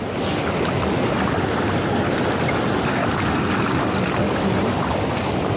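River water rushing steadily.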